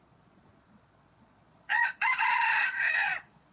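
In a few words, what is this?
rooster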